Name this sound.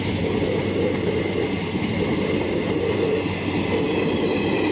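train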